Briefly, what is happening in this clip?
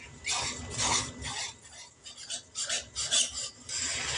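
A utensil stirring and scraping around a skillet of brown gravy, beef broth being worked into a cooked flour roux, with irregular scrapes and light clinks against the pan.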